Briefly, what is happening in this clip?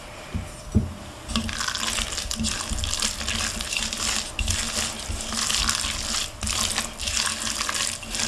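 Spatula stirring and mashing a wet salmon patty mixture in a mixing bowl, working in flour: squelching strokes and scraping against the bowl, with a few soft knocks.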